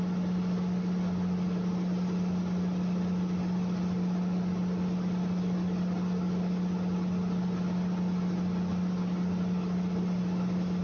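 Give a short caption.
Cummins QST30 V12 diesel engine of a 1000 kW generator set, just started: it runs up from idle at about 900 rpm.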